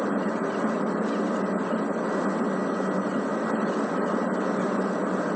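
Steady engine and airflow noise of a jet airliner's underwing turbofans, heard inside the cabin on final approach before touchdown.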